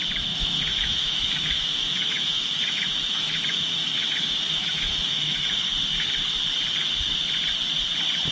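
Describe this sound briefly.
Insects calling: a steady high-pitched trill.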